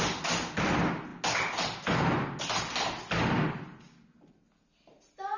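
A rhythmic run of about a dozen thumps, each ringing briefly, that stops about three and a half seconds in. A group of children starts singing near the end.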